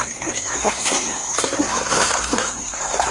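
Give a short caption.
Dogs wading and sloshing through shallow creek water, with scattered irregular splashes.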